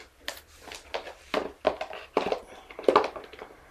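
Oracle cards being shuffled by hand: an irregular run of soft slaps and flicks of card stock, a few each second.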